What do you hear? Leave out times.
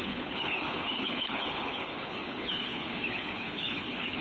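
Scattered bird chirps over a faint low rumble.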